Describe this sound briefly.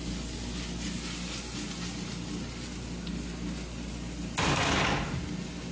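Chopped mushrooms sizzling faintly in a frying pan over a gas burner.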